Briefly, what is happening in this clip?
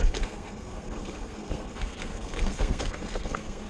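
Mountain bike being ridden over sand and slickrock, heard from a camera mounted on the bike: a steady rumble of tyres on dirt and rock, frequent knocks and rattles from the bike over bumps, and wind on the microphone.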